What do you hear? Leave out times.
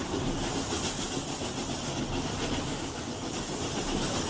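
Steam locomotive hissing steam.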